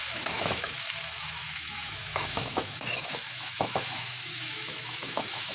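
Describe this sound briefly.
Shredded cabbage sizzling in hot oil in a metal wok while a metal spatula stirs and scrapes it, with louder scrapes against the pan now and then. This is the cabbage being stir-fried into the spiced masala for momo stuffing.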